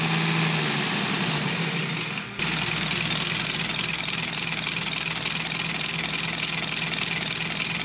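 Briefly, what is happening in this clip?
Diesel injection-pump test bench driving a Mercedes six-cylinder inline injection pump: a steady mechanical run with a hissing top.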